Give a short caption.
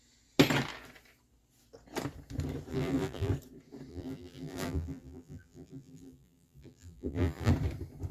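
Small screws and plastic and metal RC truck suspension parts being handled and unscrewed by hand.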